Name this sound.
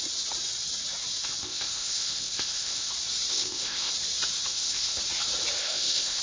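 hiss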